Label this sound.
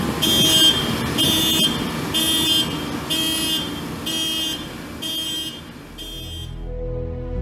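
warning beeper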